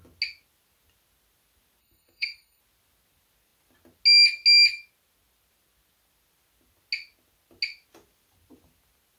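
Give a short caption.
Bosch Serie 6 washing machine control panel beeping: about twenty short single beeps at one high pitch as its buttons are pressed and its programme dial is turned.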